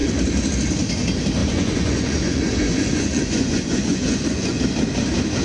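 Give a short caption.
Norfolk Southern freight train's cars rolling past close by: boxcars, covered hoppers and tank cars. A steady rumble, with the wheels clicking over the rail joints.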